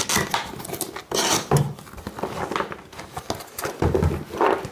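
A cardboard box being opened by hand: the cardboard flaps and lid scraping, rubbing and crinkling in a string of irregular rustles, with some tearing sounds.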